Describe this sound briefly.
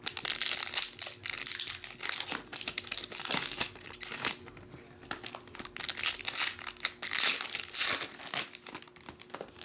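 Foil trading-card pack wrappers crinkling and tearing as packs are ripped open one after another, in irregular bursts.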